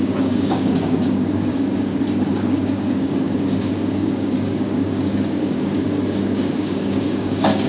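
A steady low mechanical drone, with a short click near the end.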